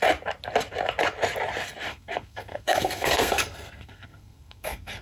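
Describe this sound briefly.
Scissors snipping through scored 12x12 scrapbook paper, many short, crisp cuts in three runs with brief pauses between.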